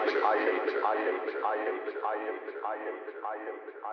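Looped vocal sample repeating a short spoken phrase, 'I am the', about every 0.6 seconds, with the drums and bass gone and the low end cut away so it sounds thin. It fades out steadily as the track ends.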